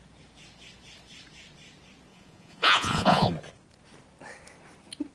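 Small dog giving one loud bark about two and a half seconds in, lasting just under a second.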